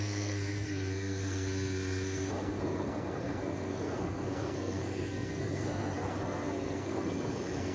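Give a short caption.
Quad bike (ATV) engine running at a steady pitch.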